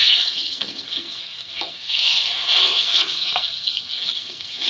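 Brinjal halves sizzling in hot mustard oil in a wok, with a few light knocks of a spatula against the pan as they are turned and lifted out.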